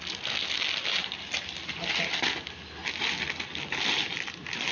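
Clear plastic polythene garment bag crinkling and crackling as it is handled and its flap is pulled open, irregular, with a louder crackle near the end.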